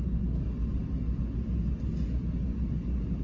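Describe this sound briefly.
Steady low rumble inside the cabin of an Airbus A380 as it taxis, with an even level and no spool-up.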